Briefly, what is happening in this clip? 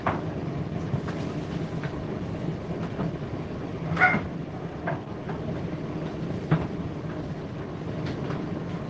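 Indesit IDC8T3 8 kg condenser tumble dryer running: a steady hum from the motor and turning drum, with scattered sharp clicks.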